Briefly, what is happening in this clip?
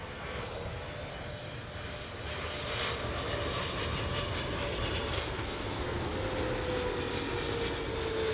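Twin-engine jet airliner on final approach with gear down, its engine noise building steadily as it nears overhead, with whining tones that fall in pitch as it passes.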